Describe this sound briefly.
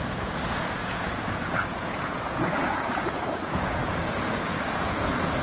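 Small sea waves surging and foaming among coastal rocks: a continuous wash of surf that swells and eases.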